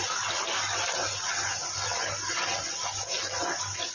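Bhatura dough deep-frying in hot oil in a kadai: a faint, steady sizzle of bubbling oil.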